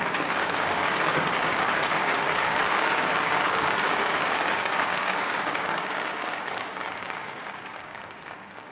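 Applause: dense clapping that swells in at the start, holds, then fades away over the last few seconds.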